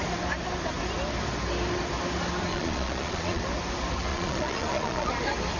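Airport terminal hall ambience: a loud, steady rumble and hum with scattered distant voices of travellers.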